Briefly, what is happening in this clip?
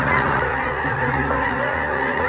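A huge flock of snow geese calling all at once: a dense, unbroken din of overlapping honks.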